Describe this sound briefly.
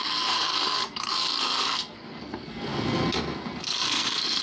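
Hand-held turning tool cutting the face of a spinning wooden disc on a wood lathe: a loud hissing scrape that swells and fades with each pass of the tool.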